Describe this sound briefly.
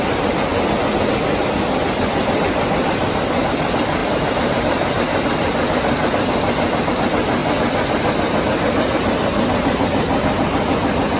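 Vamatex P1001 rapier loom with its dobby running steadily at speed, a loud, fast, even rhythm of machine beats.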